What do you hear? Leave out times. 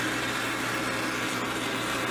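Steady rushing hiss of lit glassworking torch flames, with a low steady hum underneath.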